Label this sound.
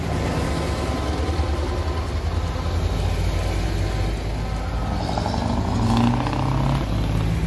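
truck horn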